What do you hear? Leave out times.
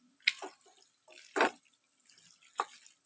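A spatula scraping and tapping against a non-stick pan as macaroni and potato curry are stirred together.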